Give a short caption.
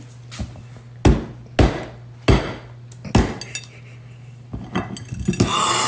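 A mallet striking a hard pink breakable heart on a plate: four sharp knocks in quick succession, cracking the shell.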